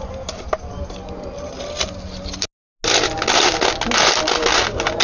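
A spoon stirring and scraping in a bowl, a fast run of scrapes and clinks, after a few faint clicks and a moment of dead silence.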